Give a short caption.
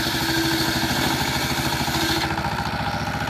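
Single-cylinder diesel engine running steadily, driving a table circular saw that rips a plank of sonokeling rosewood.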